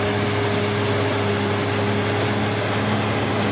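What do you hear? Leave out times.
Caterpillar D6R XL bulldozer's diesel engine running steadily under load as the dozer pushes dirt, with a steady higher whine over it for much of the time.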